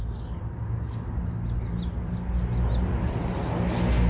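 Small birds chirping faintly over a steady low rumble; about three seconds in, a louder rustling hiss rises and grows toward the end.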